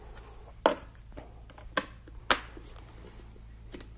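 Sharp plastic clicks and snaps of a DJI Phantom 1 radio transmitter being handled as its battery cover is clipped back on over fresh AA batteries. Three loud clicks fall about a second in, at two seconds and half a second later, with fainter ticks between and near the end.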